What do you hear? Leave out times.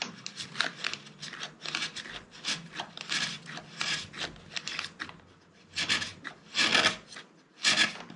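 Table knife scraping the chocolate coating off a small chocolate-coated malt biscuit, in many short strokes one after another with brief pauses.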